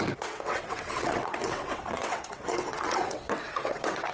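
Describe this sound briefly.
Scissors snipping the ties that hold plastic toy blasters to a cardboard box insert, with scattered sharp clicks and knocks and cardboard and plastic rustling as the blasters are pulled free.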